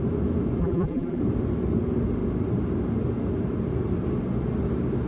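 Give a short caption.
Bombardier Dash 8 Q400's twin Pratt & Whitney PW150A turboprops and propellers running after touchdown, heard from inside the cabin as a loud low drone.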